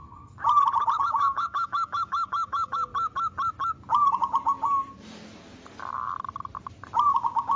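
Zebra dove (perkutut) singing: a long run of short staccato cooing notes, about six a second, a shorter run straight after, then a buzzy rattling stretch and another short run near the end.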